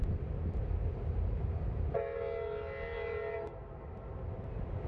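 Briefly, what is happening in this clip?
CSX freight train led by diesel locomotives, the lead one an SD60I, approaching and passing.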